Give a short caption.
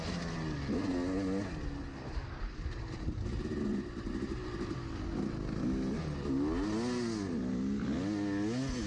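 Yamaha YZ250 two-stroke dirt-bike engine, revving up and down again and again as the rider works the throttle and gears along the trail.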